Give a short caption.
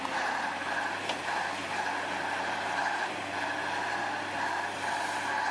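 KrAZ 6x6 truck's diesel engine running steadily under load as the truck pushes through an ice-covered river ford, its drone swelling and easing.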